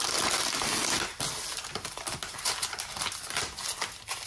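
Small plastic zip-lock bags of diamond painting drills crinkling and rustling as they are shuffled by hand, loudest in the first second or so.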